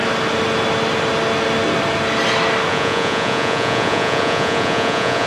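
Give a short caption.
Steady hum of a large hydraulic press running as its upper die slowly presses a red-hot steel plate into the shape of a turbine blade.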